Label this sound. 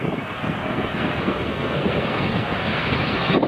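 jet airliner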